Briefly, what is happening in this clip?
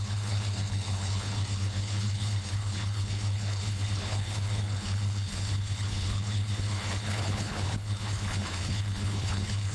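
Xaircraft X650 quadcopter's electric motors and propellers running at a steady hover, a loud even drone with a constant low hum, heard from the camera on the craft itself.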